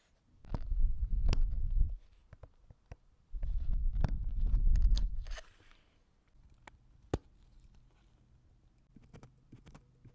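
Close-up handling noise from gloved fingers and small steel tools working on a steel wristwatch and its bracelet. There are two stretches of loud low rubbing rumble with clicks in them, then scattered small metallic clicks and taps.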